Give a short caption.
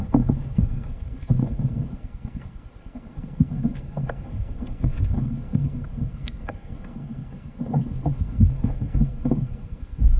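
Wind rumbling on the microphone over open water, with irregular small knocks and taps on a fishing kayak as gear is handled.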